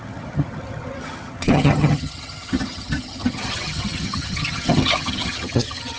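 Tap water running over a peeled potato as it is rubbed clean by hand above a stainless steel sink, starting about one and a half seconds in with a few knocks along the way.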